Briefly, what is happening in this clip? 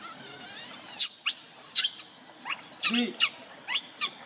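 Monkeys giving many short, high squeaks and chirps in quick, irregular succession.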